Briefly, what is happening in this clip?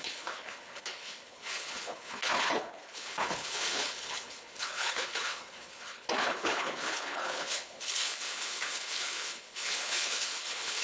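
Unboxing noise: paper and cardboard rustling and scraping, a plastic bag crinkling, and irregular knocks as a boxed stainless steel toaster is pulled out of its packaging.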